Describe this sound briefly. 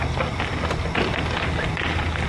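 Footsteps and a bicycle being wheeled over rough pavement.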